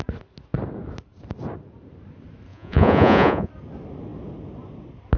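Handling noise as a phone camera is moved over plastic-lined fish boxes: a few scattered clicks and taps, then a loud rustle lasting under a second about three seconds in, and another click near the end.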